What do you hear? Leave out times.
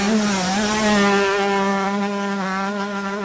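Honda CR125 two-stroke motocross bike engine revving hard and easing off, its pitch rising and falling with the throttle.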